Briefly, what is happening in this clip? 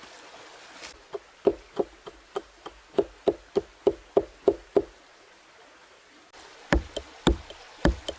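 Hatchet chopping and shaving a wooden stake on a stump.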